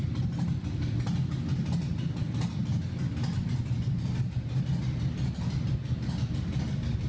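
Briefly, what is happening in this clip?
An engine idling steadily and evenly, with a low, unchanging pitch and no revving.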